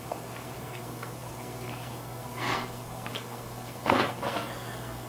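Light handling noise: small clicks and two short rustles as a metal clamp mount is fitted to a handheld gimbal's grip, over a steady low hum.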